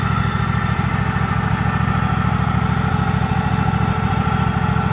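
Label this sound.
lawn mower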